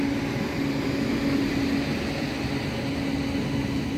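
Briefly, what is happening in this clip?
An Indian Railways WAP-7 electric locomotive and its LHB coaches rolling slowly past as the express departs: a steady hum over the continuous rumble of wheels on track.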